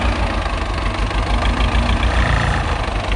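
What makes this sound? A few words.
tractor engine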